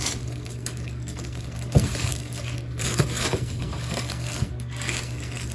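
Cardboard and plastic camera packaging crinkling and rustling as it is handled during an unboxing, with one sharp knock about one and a half seconds in and a few lighter clicks a little later.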